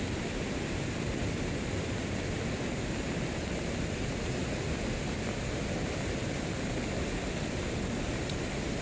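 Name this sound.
rushing water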